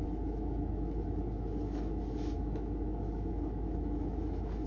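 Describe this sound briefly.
A machine running with a steady, unchanging low drone, like a fan or pump motor, with a few faint ticks on top.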